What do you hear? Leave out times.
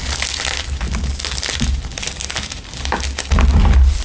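Hands crushing and crumbling brick-hard Mute gym chalk blocks, a dense run of crunching and cracking as chunks break apart.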